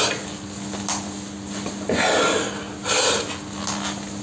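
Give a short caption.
Hard, forceful breaths of a man straining to bend a steel bolt with his hands.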